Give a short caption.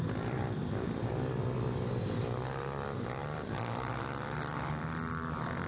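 Several pit bike engines racing together, each revving up and falling back as the riders accelerate out of and brake into the corners, their rising and falling notes overlapping.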